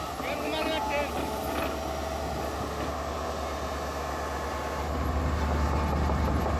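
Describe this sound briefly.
Tata Hitachi crawler excavator's diesel engine running under hydraulic load as the machine swings and digs its bucket into earth.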